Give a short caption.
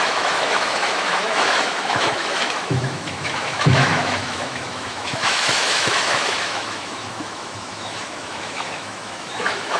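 A polar bear splashing in a pool.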